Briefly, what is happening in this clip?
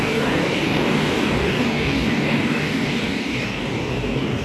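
A WAP-7 electric locomotive and its passenger coaches passing close by as the train arrives.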